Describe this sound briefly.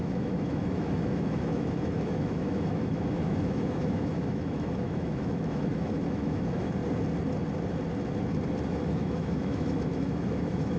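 Jet airliner cabin noise in flight: the steady, even rush of engines and airflow heard from a window seat, strongest in the low range, with a faint steady high whine.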